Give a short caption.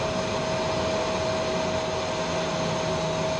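Aero L-29 Delfin's Motorlet M-701 turbojet heard from inside the cockpit in flight.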